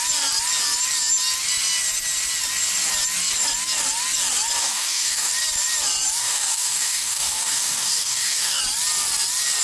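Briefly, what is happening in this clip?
Handheld electric rotary carving tool whining at a steady pitch as it works wood.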